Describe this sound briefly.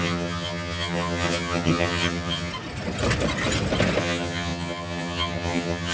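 Truck engine running steadily, heard from inside the cab while driving over a rough, unfinished gravel road, with frequent small rattles and knocks from the cab jolting on the uneven surface.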